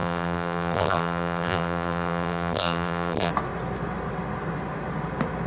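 A few sharp clinks and knocks of a ladle and canning funnel against glass canning jars and a pot, one with a brief glassy ring, over a low steady hiss.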